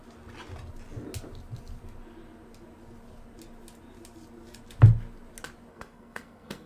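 Scattered light clicks and taps from trading cards and plastic card holders being handled, with one louder knock on the table about five seconds in.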